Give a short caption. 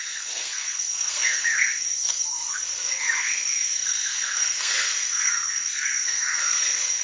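Forest ambience: birds chirping and calling over and over, with a steady high-pitched whine running underneath.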